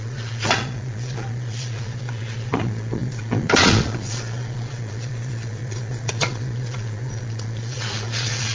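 A few metallic clunks and knocks from parts being handled on a truck's front axle knuckle, the loudest clank about three and a half seconds in, over a steady low hum.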